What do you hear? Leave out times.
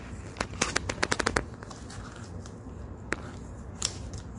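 A Shetland sheepdog gnawing a hollow cow horn.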